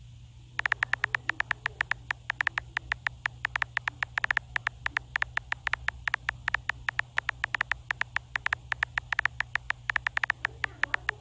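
Simulated phone-keyboard typing clicks from a texting app, one quick click per letter at about six a second, with brief pauses between words and messages.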